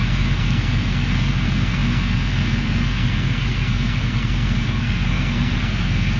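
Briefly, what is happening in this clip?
A steady, unvarying low mechanical hum with a hiss over it, like an engine or machine running, loud enough to bury the cat's chewing.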